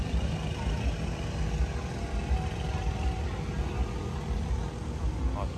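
Busy street ambience: a steady low rumble of road traffic and engines under indistinct crowd voices.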